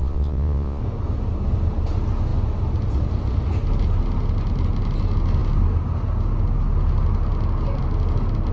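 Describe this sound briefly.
Alexander Dennis Enviro400 double-decker bus's diesel engine idling at a stop, heard from inside on the upper deck.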